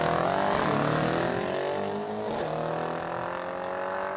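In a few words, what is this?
car engine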